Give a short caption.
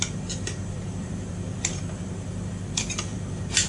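Metal spatula clicking and scraping on the frozen steel plate of a rolled-ice-cream pan as the ice cream sheet is cut into strips and pushed into rolls: irregular sharp metal clinks.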